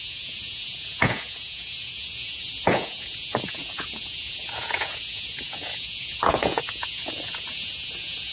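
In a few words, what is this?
hammer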